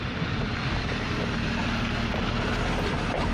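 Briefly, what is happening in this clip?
Jeep Wrangler driving on a dirt road, its engine running under a rumble of tyre and road noise.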